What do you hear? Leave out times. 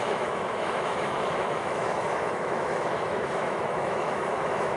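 Handheld gas torch blowing steadily on a burning polymer Glock magazine.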